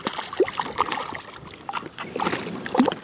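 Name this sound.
fish splashing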